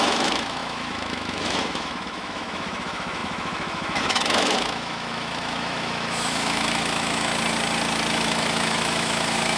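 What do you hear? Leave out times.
Engine of a Woodland Mills HM130 portable bandsaw mill running steadily.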